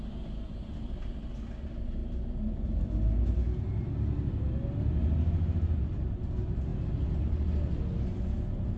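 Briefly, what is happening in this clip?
Interior of a Scania OmniCity city bus.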